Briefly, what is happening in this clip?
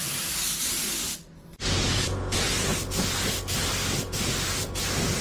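Gravity-feed paint spray gun hissing as it lays 2K direct gloss onto a car body, in runs of spraying broken by short stops each time the trigger is let go between passes.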